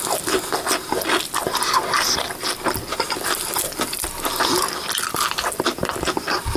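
Close-miked biting and chewing of KFC Extra Crispy fried chicken: the breading crunches in many irregular sharp crackles, with a few louder snaps midway.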